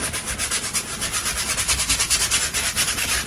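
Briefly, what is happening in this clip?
Wide flat brush scrubbing blue acrylic paint across a canvas, a dry scratchy rubbing.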